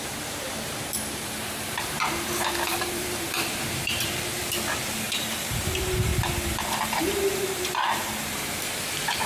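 Chopsticks clicking and scraping against a hot tabletop grill pan and bowls as beef and vegetables are picked up: scattered sharp clicks, loudest about three and a half seconds in and again near the end. Under them, a faint steady sizzle of food cooking on the pan.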